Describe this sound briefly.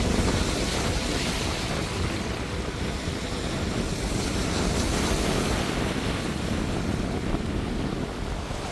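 Sea waves washing in over a beach of rounded pebbles and boulders, with wind rumbling on the microphone.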